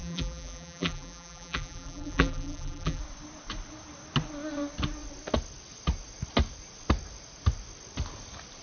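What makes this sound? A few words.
insect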